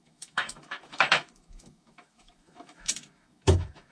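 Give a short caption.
Metal cable lugs and heavy battery cables clinking and rustling as they are handled and fitted onto battery terminal studs.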